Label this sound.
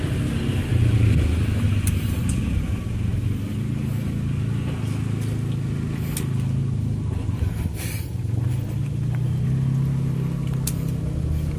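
road traffic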